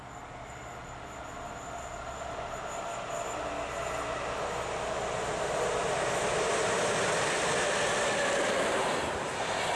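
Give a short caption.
Express passenger train, an EU07A electric locomotive hauling PKP Intercity coaches, passing through a station, with its wheels running on the rails.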